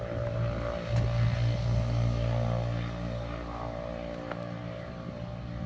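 An engine running at a steady pitch with a low hum, loudest a second or two in and then easing off a little.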